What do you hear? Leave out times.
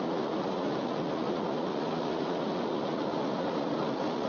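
Ocean waves: a loud, steady wash of surf noise that holds an even level, with no distinct wave breaks standing out.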